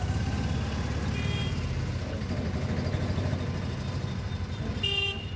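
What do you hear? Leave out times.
Auto-rickshaw engine running with a fast, even pulsing rumble, heard from inside the moving auto.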